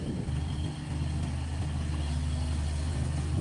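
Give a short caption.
Engine of a stand-on mini track loader running steadily as the machine drives.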